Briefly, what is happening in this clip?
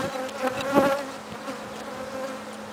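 A swarm of honeybees buzzing in a steady drone.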